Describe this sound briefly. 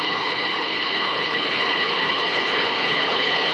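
A Bucharest M5 metro train pulling out of a station and speeding up into the tunnel.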